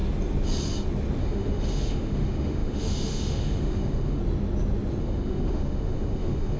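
Class M4 diesel-electric locomotive running, heard from its cab as it rolls slowly forward: a steady engine rumble and hum, with three short hisses in the first half.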